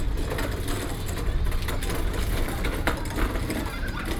新勢公園, Taoyuan City - in the park
in the park, Child, Dog barking